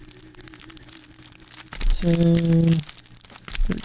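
A trading-card pack's wrapper crinkling and tearing as it is handled and opened by hand, heard as a scatter of small irregular crackles.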